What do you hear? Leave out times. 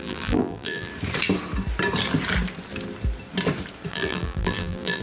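Raw chicken pieces being mixed into a red Thai curry marinade in a bowl: irregular wet, sticky mixing sounds with scattered light clicks against the bowl.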